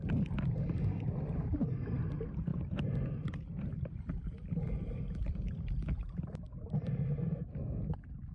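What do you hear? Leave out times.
Water noise picked up by a camera held underwater: a heavy, muffled low rumble with repeated swishing surges as it moves through the water.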